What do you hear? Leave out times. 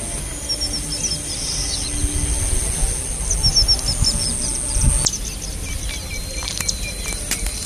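Outdoor ambience of small birds chirping in short high calls.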